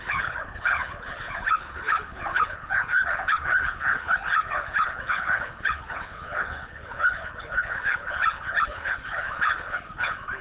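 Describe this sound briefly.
Many dogs barking at once in a dense, unbroken chorus of short overlapping barks, typical of excited flyball dogs.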